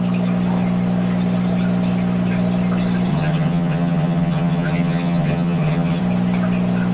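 Water trickling and dripping in a large 150-gallon fish tank, over a steady low hum.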